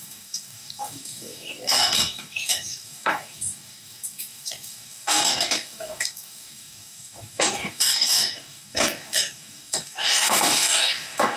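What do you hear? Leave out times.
Ceramic bowls clinking and knocking as they are set out on a wooden countertop, with a wooden spoon scraping food in a skillet.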